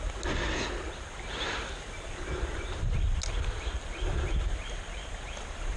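Outdoor ambience: low gusts of wind rumbling on the microphone, one sharp click about three seconds in, and faint short chirps, likely birds or insects, through the second half.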